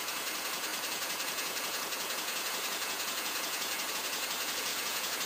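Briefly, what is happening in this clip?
Antique Fairbanks Morse throttle-governed single-cylinder stationary engine running with a rapid, steady beat, loaded by a wooden prony brake clamped on its flywheel.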